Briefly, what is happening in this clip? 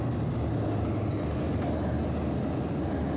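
Small propeller plane's engine and cabin noise heard from inside the cabin, running loud and steady low over a dirt airstrip.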